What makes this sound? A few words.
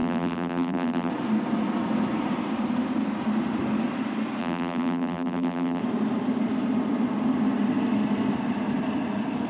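jet engine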